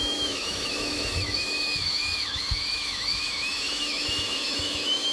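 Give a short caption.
Hydraulic pump of an RC model tipper semi-trailer whining as it raises the loaded dump body, its pitch wavering up and down, over a steady hum.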